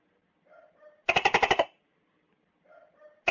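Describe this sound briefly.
Tokay gecko calling.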